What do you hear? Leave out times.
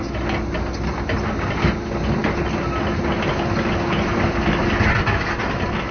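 Cat 314E excavator working a pile of rock and soil: the engine and hydraulics run steadily under a held whine, with frequent metallic clanks and rattles from the machine and the rock.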